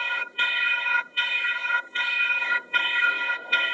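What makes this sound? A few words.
crossing bell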